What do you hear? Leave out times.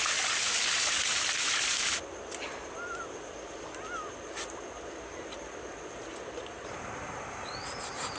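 Two long stretches of steady rushing noise that start and stop abruptly, between quieter outdoor ambience with a few bird chirps.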